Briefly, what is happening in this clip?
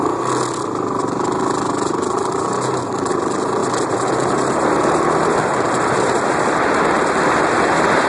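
Yamaha WR250X's single-cylinder engine pulling away and accelerating.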